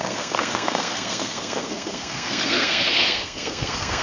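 Wind buffeting the camera microphone, a steady rushing hiss with a louder swell of hiss about three seconds in.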